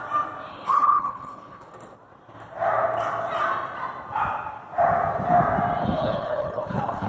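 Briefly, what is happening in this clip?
Border collie barking and yipping in irregular bursts as it runs an agility course.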